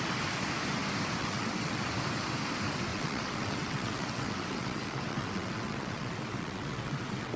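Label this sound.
flowing water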